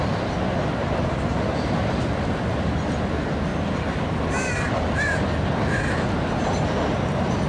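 Steady low rumble of an intermodal freight train crossing a steel truss bridge, with a crow cawing three times over it a little past the middle.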